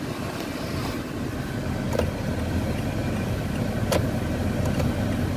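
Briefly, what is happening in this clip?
Toyota Tacoma's 3.5 L V6 idling in park, a steady low rumble heard from inside the cab.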